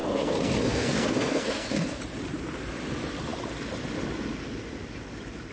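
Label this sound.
sea waves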